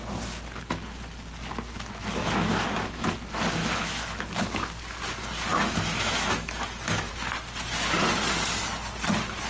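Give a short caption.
Soap-soaked sponges squeezed by hand in a basin of thick foamy cleaning-product lather: wet squelching and crackling bubbles, with irregular sharp pops and surges as each squeeze presses the suds out.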